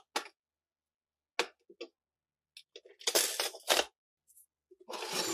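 Rusty steel PPS submachine-gun parts set down one at a time in an empty glass tank: sharp clinks and knocks of metal on glass and metal, first a few single strikes, then a quicker cluster. Near the end a steady rushing noise begins.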